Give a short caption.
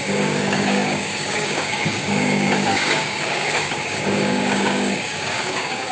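Automatic coffee sachet packing machine running.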